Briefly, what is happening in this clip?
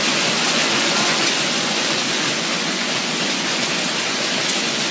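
Hail falling heavily on a garden: a dense, steady hiss of hailstones pelting the lawn, with scattered sharper ticks of individual stones.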